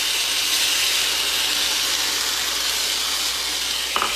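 Water hitting a hot frying pan of oil-toasted, broken-up instant ramen noodles, sizzling and hissing steadily as it flashes to steam.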